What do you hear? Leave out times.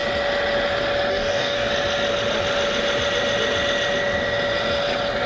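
Steady, constant-pitched whine of a radio-controlled model's electric hydraulic pump running continuously.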